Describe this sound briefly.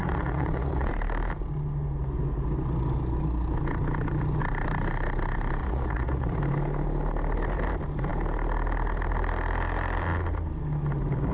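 Tillotson 225 single-cylinder four-stroke kart engine heard onboard at racing speed. Its note rises and falls as it accelerates out of corners, with a few brief dips where the throttle is lifted.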